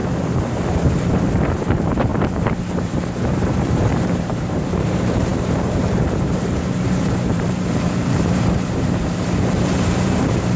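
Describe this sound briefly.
Motor of a rigid inflatable boat under way, running with a steady low drone, with wind buffeting the microphone and water rushing and splashing past the hull.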